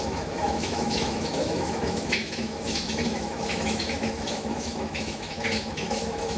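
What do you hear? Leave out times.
Shower running and water splashing onto a person and the floor in a small shower cubicle, a steady spray broken by uneven splashes.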